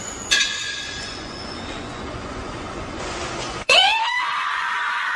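A loud, high shriek starts suddenly about three and a half seconds in, rising in pitch and then held for about two seconds, over a steady hiss.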